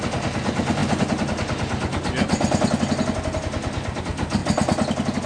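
Old tractor engine running loudly just after starting, a rapid, steady train of exhaust beats.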